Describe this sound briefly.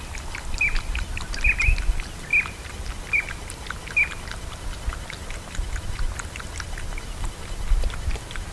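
A kangaroo lapping water from a trough, a steady run of small wet clicks.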